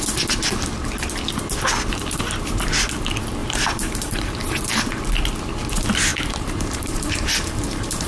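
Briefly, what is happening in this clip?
Chihuahua puppy biting and gnawing on a stick chew held in a hand.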